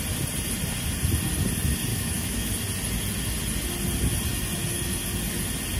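Steady hum and low rumble of stationary Izukyu 8000-series electric trains idling at the platform, their onboard equipment running.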